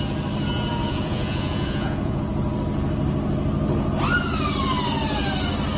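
A motor running steadily with its pitch slowly falling, then rising sharply about four seconds in and falling away again over the next two seconds; it cuts off abruptly near the end.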